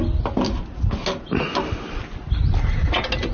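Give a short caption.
Pressure-washer hose reel turning as hose is pulled off it, with irregular mechanical clicks, rattles and creaks.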